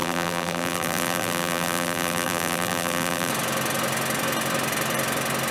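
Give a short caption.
Diesel engine idling steadily.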